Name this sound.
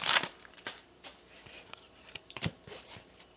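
trading cards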